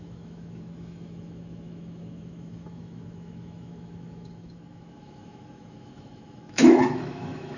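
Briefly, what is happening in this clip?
Dry yeast poured from a foil packet into a glass measuring jug with a soft hiss.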